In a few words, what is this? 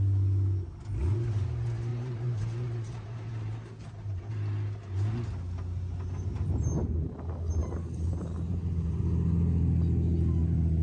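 vehicle engine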